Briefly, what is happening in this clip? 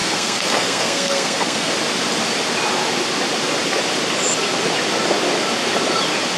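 Steady outdoor ambience, an even hiss.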